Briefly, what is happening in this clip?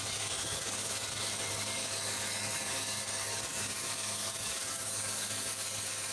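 Crankshaft grinding machine running, its wheel grinding a large crankshaft journal: a steady hiss over a constant machine hum.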